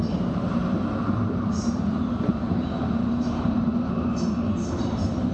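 Tokaido Shinkansen Nozomi train running at speed, heard from inside the car: a steady low rumble of wheels on rail, with brief hissing swells now and then and a short thin high tone near the end.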